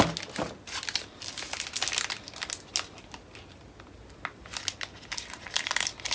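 Snack wrapper crinkling and tearing as a wafer bar is unwrapped by hand, in short irregular rustles with a lull about halfway through. A low thump comes just after the start.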